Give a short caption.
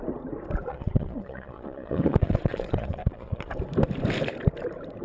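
Water splashing, sloshing and gurgling close to a camera as snorkelers swim hard at the surface, fins kicking, the camera dipping in and out of the water. The sound comes in irregular loud surges.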